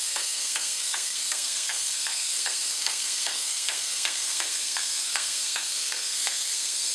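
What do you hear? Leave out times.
Gas torch flame hissing steadily on a glowing steel pipe end, with a run of light, regular hammer taps on the hot rim as it is flared outward.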